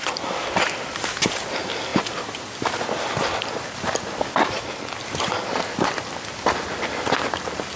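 Footsteps on a rocky red-dirt trail, irregular steps about one and a half a second, with one louder step about halfway through.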